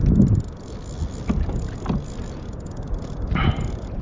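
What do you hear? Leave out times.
Water slapping against a fishing kayak's hull, with wind on the microphone and a knock now and then.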